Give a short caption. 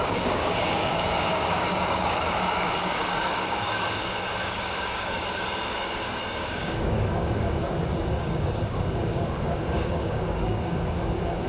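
Metre-gauge Rhaetian Railway train with a Ge 4/4 I electric locomotive and historic coaches running past.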